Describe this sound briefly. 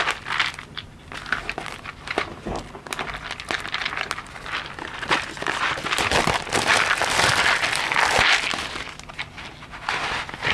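Cardboard and plastic packaging being handled and opened by hand: rustling, crinkling and scraping with small sharp clicks in irregular bursts.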